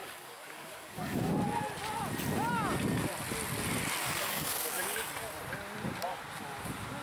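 Roadside spectators' voices and shouts as a bunch of racing cyclists rides up past, with a rising hiss of tyres and freewheels about four seconds in.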